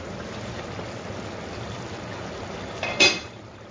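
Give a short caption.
Chicken and masala gravy simmering in a covered aluminium pot, a steady bubbling hiss.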